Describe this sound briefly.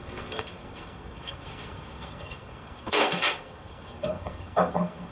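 Hand tools clinking against the metal parts of a motorcycle's rear drum brake and axle: scattered sharp metallic clinks, some with a brief ring.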